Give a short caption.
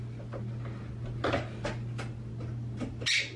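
Pet parrots making short, sharp squeaks, clicks and chirps.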